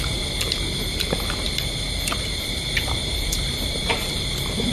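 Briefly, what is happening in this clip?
Steady high-pitched chirring of night insects, with scattered small clicks and smacks of people eating with their hands.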